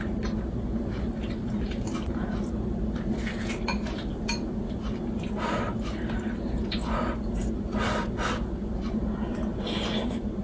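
Metal fork clinking and scraping against a ceramic bowl of pasta, with close-up chewing, over a steady low hum.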